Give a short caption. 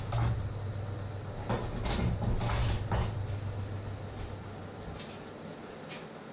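Scattered knocks and clacks, several in quick groups.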